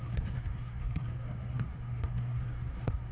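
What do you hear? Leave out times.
A soccer ball being volleyed and caught in goalkeeper gloves: a series of sharp thuds at irregular intervals.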